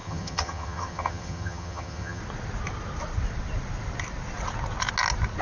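A few sharp clicks and light metal taps from fitting an oil filter cover back onto a motorcycle engine's side case by hand: two clicks near the start and a short cluster of taps near the end, over a faint low background.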